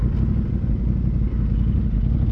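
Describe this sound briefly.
Honda Transalp XL750's 755 cc parallel-twin engine, breathing through a Mivv Dakar exhaust and Arrow decat pipe, revving up and down without let-up under off-road riding.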